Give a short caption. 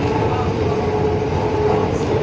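Metro train running, heard from inside the carriage: a steady rumble of the wheels on the track with a held hum.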